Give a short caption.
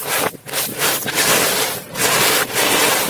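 A large pile of loose EeBoo 1,000-piece jigsaw pieces, thin glossy cardboard, being scooped up and shuffled by hand on a tabletop: a continuous, irregular clatter and rustle of pieces sliding and dropping against one another.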